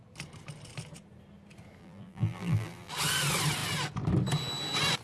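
DeWalt 20V cordless driver running a screw into a metal electrical box to mount a duplex outlet, in two runs of about three seconds together. The motor's whine rises as it spins up, then holds steady after a sharp click partway through.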